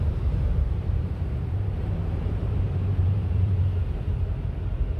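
Cars and a van driving past inside a stone road tunnel: a steady, loud rumble of engines and tyres with a low-pitched boom from the tunnel walls.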